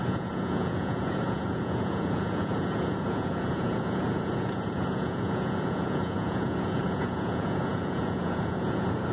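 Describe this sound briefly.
Casagrande C6 drilling rig drilling with a down-the-hole hammer through casing: a loud, steady, dense clatter of hammering and air blowing from the hole.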